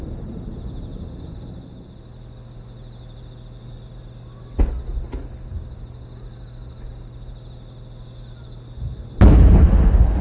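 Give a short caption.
Aerial firework shell.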